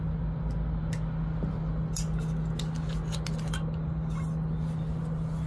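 A steady low hum with scattered sharp clicks over it, the loudest click a little after two seconds in.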